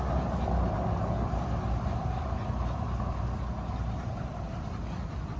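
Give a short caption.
Street traffic.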